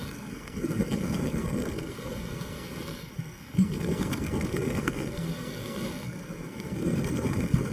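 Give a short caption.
A scuba diver breathing through a regulator, recorded underwater.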